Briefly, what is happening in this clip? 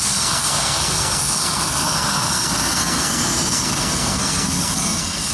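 Jet engines of a rear-engined Delta twinjet airliner, running loud as it rolls along the runway on its takeoff run, with a high whine over the roar.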